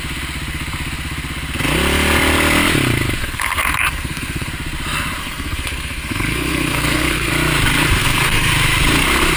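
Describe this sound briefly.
Dirt bike engine running under way, revving up and down as the throttle is worked.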